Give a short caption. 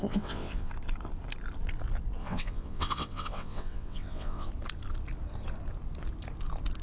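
Close-miked eating sounds: biting into and chewing spicy braised meat pieces.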